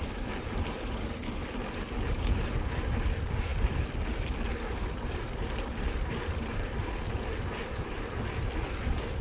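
Mountain bike tyres rolling over a dirt singletrack with wind buffeting the microphone, plus scattered light clicks and rattles. It grows louder near the end.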